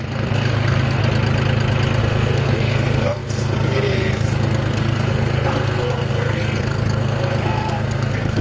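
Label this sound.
tractor engine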